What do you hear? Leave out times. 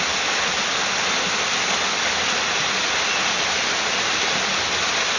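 Steady rush of running water, even in level throughout with no surges or pauses.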